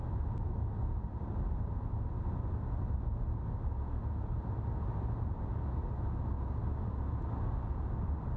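Steady low rumble of road and engine noise heard inside a car driving through a road tunnel.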